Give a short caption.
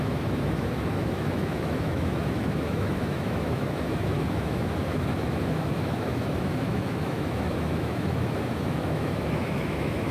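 Water rushing steadily down a concrete spillway.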